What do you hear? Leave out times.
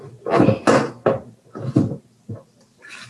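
A run of separate clunks and knocks as a portable electric hot plate and cookware are shifted about on a stone countertop. The knocks come in a quick cluster.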